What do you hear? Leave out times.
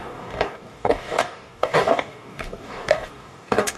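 Cardstock being handled, positioned and pressed down onto a scoring board.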